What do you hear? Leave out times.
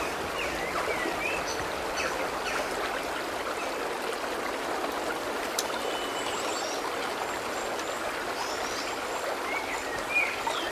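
Forest stream rushing over boulders in small cascades: a steady, even rush of water.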